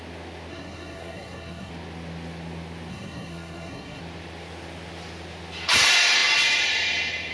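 A steady low machine hum, with a sudden loud burst of hissing noise about five and a half seconds in that fades away over a second and a half.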